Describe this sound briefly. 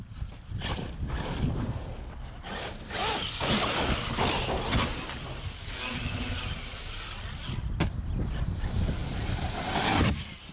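An Arrma Kraton EXB 1/8-scale RC monster truck being driven hard over jumps: its electric drive whines up and down with the throttle, tyres scrabble on dirt, and several sharp knocks from landings.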